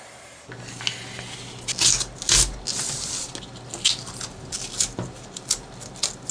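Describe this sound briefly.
Masking tape being peeled off small plastic parts.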